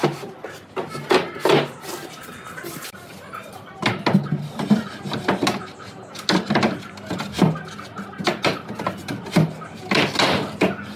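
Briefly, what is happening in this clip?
Wooden bed slats being set and pressed into a bed frame: irregular knocks and clatters of board on board.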